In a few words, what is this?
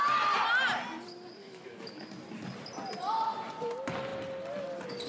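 buzzer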